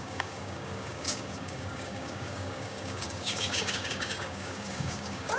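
Domestic cat meowing once near the end, a call of about a second that rises in pitch and then holds, given while it is being lathered in a bath, which the cat plainly dislikes. Before it comes the soft rubbing and squishing of hands working soapy lather into wet fur.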